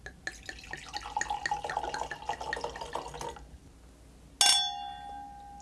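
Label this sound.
wine pouring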